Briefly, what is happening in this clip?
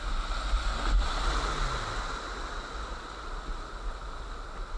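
Whitewater river rushing over rocks and around a kayak, a steady wash of water noise with a low rumble on the microphone.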